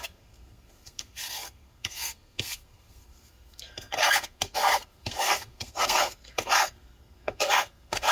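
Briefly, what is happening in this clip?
A thin flat spatula scraping rubbing-alcohol-softened battery adhesive residue out of a MacBook Pro's case. It comes in runs of quick, repeated scraping strokes separated by short pauses.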